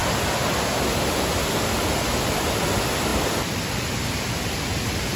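Mountain stream rushing over rocks: a steady rush of water that drops a little in level a bit past halfway.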